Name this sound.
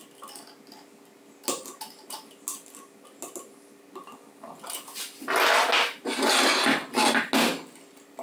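armature rewinding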